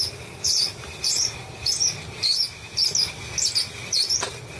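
Ice-fishing reel being cranked to bring up a hooked fish, squeaking sharply and rhythmically at about two squeaks a second; the reel is really squeaky.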